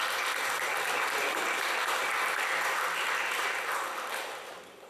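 Audience applauding: the clapping starts all at once, holds steady, then dies away about four and a half seconds in.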